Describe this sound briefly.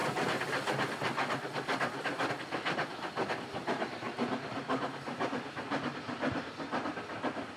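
Steam-hauled passenger train passing close: the coaches' wheels click rapidly over the rail joints with steam hissing. The sound fades steadily as the train draws away.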